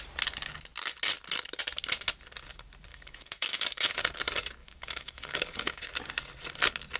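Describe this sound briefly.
Clear plastic sleeve crinkling and crackling as a cardboard album box is worked out of it by hand, in quick irregular crackles.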